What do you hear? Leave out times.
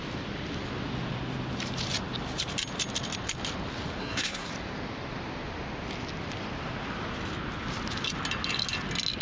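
Sand and small metal bits rattling and scraping in a perforated metal beach sand scoop as it is shaken and sifted, coming in several clusters of clicks over a steady background hiss.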